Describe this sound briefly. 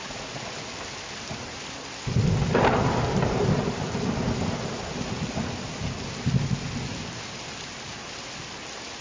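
Steady heavy rain with repeated thunder.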